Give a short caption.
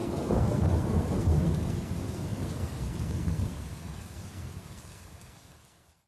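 A thunderclap over rain.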